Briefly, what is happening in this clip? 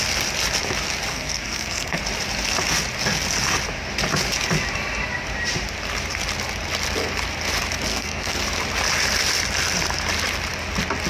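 Plastic food-prep glove crinkling and crackling as the hand works crushed lemongrass stalks into a raw chicken's cavity, with scattered small clicks over a steady high-pitched hiss.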